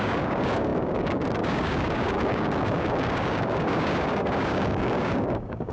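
Wind rushing over the microphone of an open vehicle driving on a dirt road, with the vehicle's running noise underneath; it eases briefly near the end.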